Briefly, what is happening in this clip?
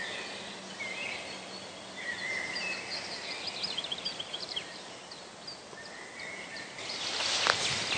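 Small songbirds singing, with short repeated chirps and trills.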